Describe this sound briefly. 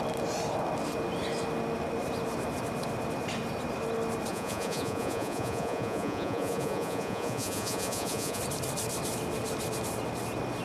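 A brush rubbing and scrubbing over the flat roof surface in runs of quick strokes, over a steady background hum with a thin high tone.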